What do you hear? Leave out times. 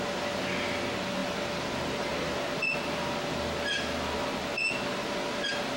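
Iron weight plates clinking on a loaded curl bar during biceps curls.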